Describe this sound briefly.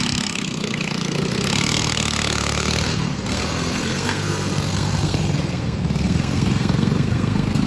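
Small engines of modified lawn tractors revving as they drive through mud, the pitch rising and falling with the throttle.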